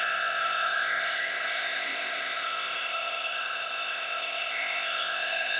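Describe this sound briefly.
Electric plunge router running with a high, steady whine as its straight bit cuts grooves and notches in pine boards.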